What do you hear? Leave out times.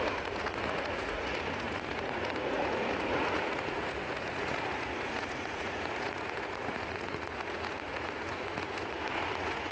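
Steady rain falling on a nearby surface, a continuous hiss and patter.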